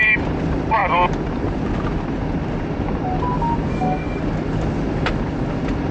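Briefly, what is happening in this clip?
Mitsubishi Pajero Sport's engine running steadily under way, with tyre noise on a snow-covered road, heard from inside the cabin.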